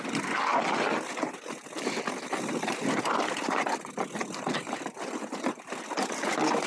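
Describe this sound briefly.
Full-suspension mountain bike riding down a rocky trail: tyres rolling over stones with the bike rattling and clicking.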